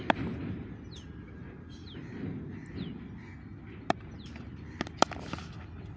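Cricket bat striking the ball once, sharply, about a third of a second in, with a few more sharp clicks around four and five seconds in. Short descending bird whistles repeat through it, over steady outdoor background noise.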